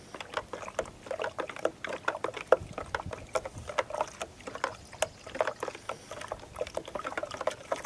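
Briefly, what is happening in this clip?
A spoon stirring brine in a plastic container: rapid, irregular clicking and sloshing of liquid.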